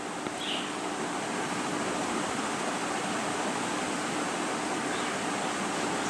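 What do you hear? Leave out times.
Steady loud hiss of background noise, like rushing air.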